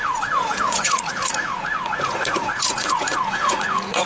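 Emergency vehicle siren on a fast yelp, about three pitch sweeps a second, switching near the end to a slowly rising wail. Scattered sharp clicks and knocks of hands working at the car.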